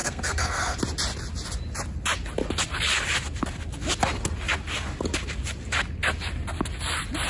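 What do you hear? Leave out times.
Tennis rally: tennis balls struck by rackets back and forth, the near player's strokes loud and sharp, the far player's fainter. Between the hits, feet shuffle and scrape on the artificial-turf court.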